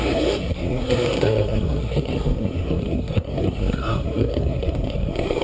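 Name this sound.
moped engine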